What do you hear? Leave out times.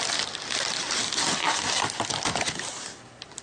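Cardboard shipping box flaps and plastic air-cushion packing being handled: bursts of rustling and crinkling.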